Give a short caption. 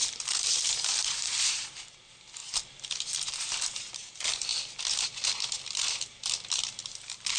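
Thin painted paper crinkling and rustling in irregular bursts as it is rubbed and pressed down onto a card cover with a flat wooden tool and by hand.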